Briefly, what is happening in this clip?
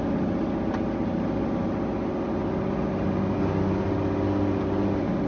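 Heavy diesel engine of an International 9300 truck running, a steady drone whose pitch shifts several times.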